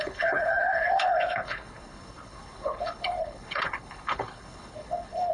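Spotted dove cooing: a long coo about half a second in, then shorter coo phrases near three and again near five seconds in, with a few sharp clicks in between.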